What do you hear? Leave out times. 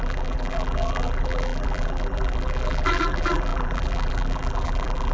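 A bus engine idling with a steady low rumble.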